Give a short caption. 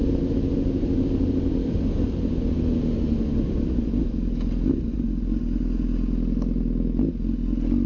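Honda CBR1000RR inline-four sportbike engine under way at low speed, heard from the rider's helmet.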